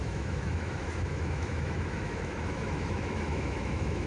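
Steady low rumble of background machinery, a continuous hum with a little hiss above it and no distinct knocks or changes.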